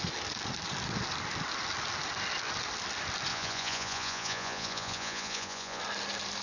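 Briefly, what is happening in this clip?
Bicycle tyres rolling over a crushed-gravel trail, a steady crackling hiss with a few sharper clicks and some wind on the microphone.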